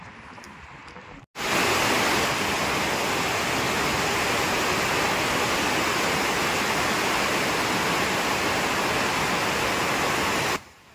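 Heavy rain pouring down, a loud, steady hiss that starts abruptly about a second in and stops suddenly near the end.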